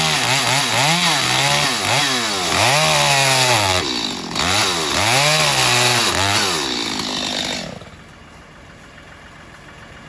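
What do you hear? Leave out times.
Gas chainsaw cutting through a fallen tree trunk, its engine pitch rising and dipping as it works under load.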